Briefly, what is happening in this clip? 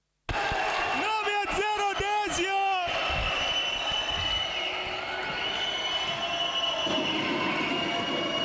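Indoor basketball game sound: steady crowd noise and voices in the gym, with sneakers squeaking on the hardwood floor in quick bursts and the ball bouncing.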